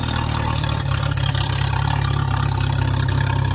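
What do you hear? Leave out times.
Engine of a modified Suzuki 4x4 off-road truck running steadily as it crawls along a dirt slope.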